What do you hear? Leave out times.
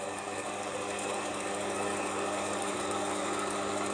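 Shop-made milling attachment on a Myford ML7 lathe running: its 200 W 220 V DC treadmill motor drives the spindle by belt with a steady hum and whine, while a 12 mm HSS three-flute end mill cuts a hard steel bar.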